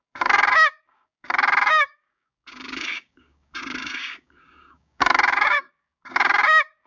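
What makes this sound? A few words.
goose call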